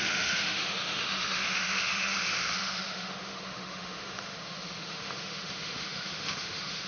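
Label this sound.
engine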